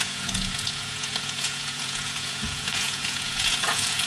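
Beef and spring onion sizzling in a frying pan as a utensil stirs them, with a steady hiss and a few sharp clicks of the utensil against the pan.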